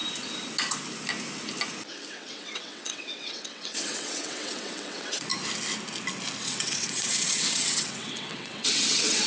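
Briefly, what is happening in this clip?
Food frying and sizzling in a nonstick frying pan, with scattered clicks and clinks of a spatula and chopsticks against the pan and plates. A low hum comes and goes underneath.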